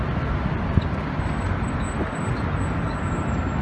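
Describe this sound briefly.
Steady road traffic noise from a busy city street, with car engines and tyres blending into a continuous rumble.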